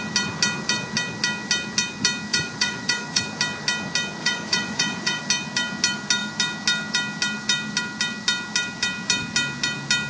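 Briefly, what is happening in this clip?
RACO mechanical crossing bell ringing continuously, rapid evenly spaced strikes with a bright metallic ring.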